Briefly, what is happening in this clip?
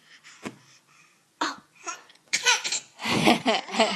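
A baby laughing: a few short breathy bursts.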